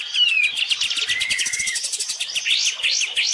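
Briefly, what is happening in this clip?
Kapas tembak bulbuls singing almost without pause: rapid, buzzy rattling trills with short slurred whistled notes between them. It is a singing duel between neighbouring caged birds.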